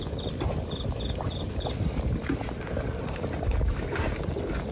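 An insect, likely a cricket, chirping in short high pulses, about three a second, for the first two seconds. Underneath is a low rumble, with a few scattered knocks, the sharpest about halfway through.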